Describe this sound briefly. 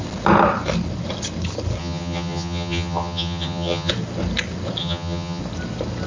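Chewing of fresh tomato and cucumber, with sharp clinks of a metal fork against the bowl now and then.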